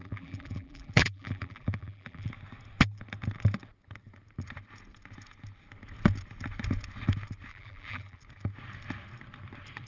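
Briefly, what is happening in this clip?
Muffled rumble of a GoPro camera riding down powder snow, the rider sliding and chattering over the snow with frequent thumps and several sharp knocks against the camera housing.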